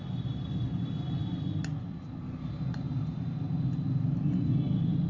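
A steady low rumble, like a motor vehicle running, with two light clicks about one and a half and two and a half seconds in.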